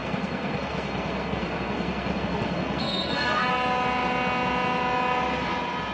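Crowd noise in a handball arena, then about halfway through a horn blast sounding several steady tones at once for about three seconds, stopping near the end.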